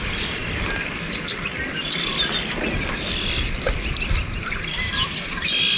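Wild birds chirping in short calls, with a longer, drawn-out call about five and a half seconds in, over a low rumble of wind on the microphone.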